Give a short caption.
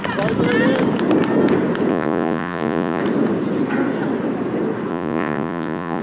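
Several women's voices cheering and shouting together as a goal is scored.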